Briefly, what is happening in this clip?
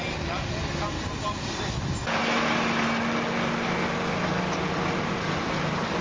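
Heavy diesel machinery at a crane site, the mobile crane and trucks, running steadily, with voices faint in the background.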